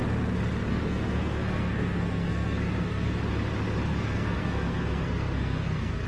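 2010 JCB 531.70 telehandler's 4.4-litre four-cylinder diesel engine running steadily at an even speed.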